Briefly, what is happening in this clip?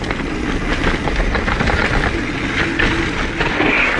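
Mountain bike riding down a dirt trail, picked up by a GoPro action camera: a steady rush of tyres rolling over dirt and rocks, with frequent rattles and knocks from the bike.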